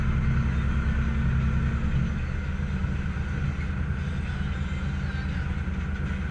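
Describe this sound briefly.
Tractor engine running steadily under way while towing a livestock trailer, heard from inside the cab.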